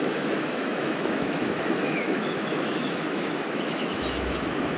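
Steady rush of a river flowing past the bank, with a low rumble coming in near the end.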